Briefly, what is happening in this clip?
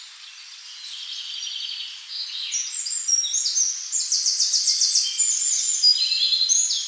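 Songbirds chirping and trilling, faint and thin, with no low sound beneath.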